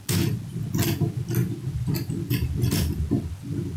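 Plastic K'nex rods and connectors clicking as they are snapped together and handled: a string of irregular sharp clicks over a low rubbing rumble, the loudest about a third of a second in and at about three seconds.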